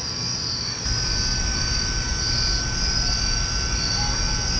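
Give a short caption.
Evening ambient noise with crickets chirring steadily and an air-conditioning unit running as a low drone with a thin steady whine.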